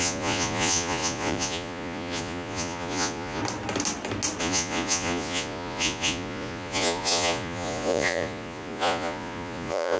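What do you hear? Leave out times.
Metal spoon stirring a drink with ice cubes in a tall glass, clinking quickly and irregularly against the glass and the ice.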